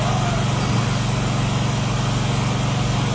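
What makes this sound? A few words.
hum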